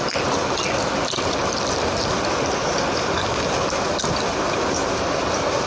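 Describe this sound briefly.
Close-miked eating by hand: scattered wet clicks and smacks from chewing and from fingers mixing water-soaked rice (panta bhat).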